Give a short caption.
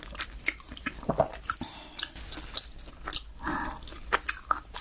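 Close-miked biting and chewing of crispy fried chicken: a continuous, irregular run of crunches.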